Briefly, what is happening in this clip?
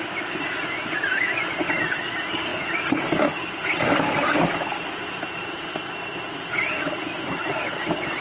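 A rocky stream running, with an electric RGT RC crawler driving through the water.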